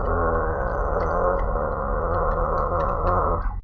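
A deep, drawn-out growling groan in the manner of Frankenstein's monster: one long low call that starts suddenly and cuts off just before speech resumes.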